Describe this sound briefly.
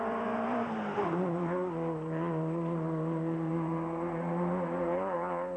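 Rally car engine passing close.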